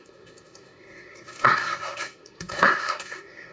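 Chef's knife cutting through partly frozen chicken breast and striking a wooden cutting board: two sharp knocks about a second apart, the first a little under one and a half seconds in, each followed by a light scrape.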